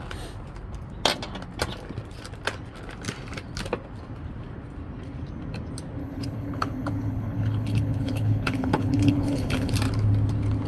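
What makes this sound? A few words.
packaging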